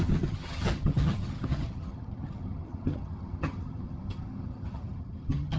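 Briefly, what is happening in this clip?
Footsteps and handling knocks from someone carrying a large bag down concrete steps, a string of irregular thumps.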